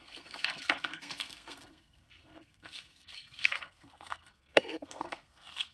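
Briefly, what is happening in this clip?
Cables and a power adapter brick being gathered up and dragged off a desk: rustling and scraping in irregular bursts, with sharp knocks as plugs and the adapter hit the surface.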